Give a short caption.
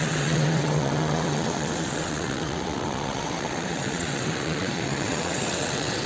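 Jet engines of a Boeing 787 airliner running as it rolls along the runway: a steady rushing noise with a low hum.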